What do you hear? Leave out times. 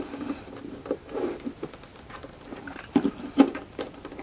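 Pliers clicking and scraping on the thin metal tabs of a brake light switch as the tabs are bent back, in scattered small clicks and taps.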